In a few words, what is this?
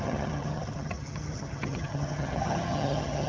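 SUV engine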